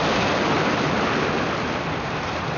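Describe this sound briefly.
Waves washing ashore, mixed with wind buffeting the microphone.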